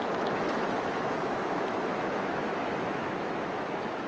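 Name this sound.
ocean surf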